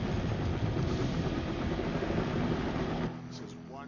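Helicopter rotor chopping loudly and steadily, then cutting off abruptly a little over three seconds in.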